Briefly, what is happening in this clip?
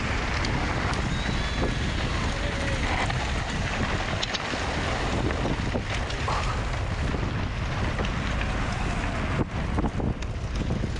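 Wind buffeting the action camera's microphone as a mountain bike descends a dirt track at speed, with tyres running over loose dirt and short knocks and rattles from the bike throughout.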